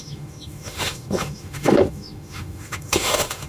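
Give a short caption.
Chickens clucking now and then, with scattered sharp clicks and a run of faint high chirps from small birds.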